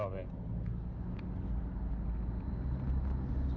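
Steady low rumble of background noise, with a man's voice only at the very start.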